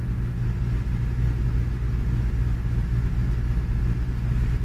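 Steady low hum and rumble of background room noise, unchanging throughout, with no footfalls or impacts.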